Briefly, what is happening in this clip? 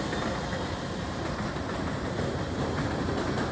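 CN freight train passing.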